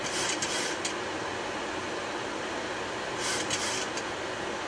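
Steady flight-deck noise of a Boeing 737-800 on final approach with gear and flaps down: air rushing past the airframe, mixed with air-conditioning hiss. Brief high hissing bursts come in two clusters, about half a second in and again about three and a half seconds in.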